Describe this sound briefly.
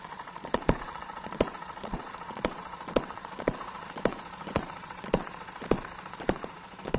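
Eachine EM2 miniature four-stroke vertical hit-and-miss engine running at low speed.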